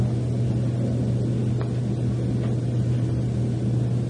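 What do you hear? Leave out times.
Cabin running noise of a 100 series Shinkansen under way: a steady low hum and rumble.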